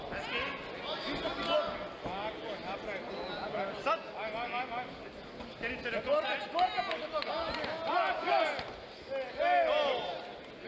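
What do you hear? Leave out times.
Kickboxers' gloved punches and kicks landing, several sharp thuds scattered irregularly, over men shouting.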